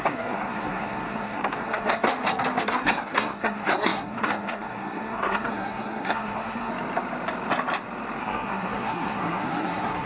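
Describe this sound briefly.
Caterpillar 424B2 backhoe loader's diesel engine running steadily while the backhoe digs.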